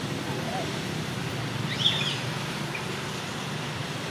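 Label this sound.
ambience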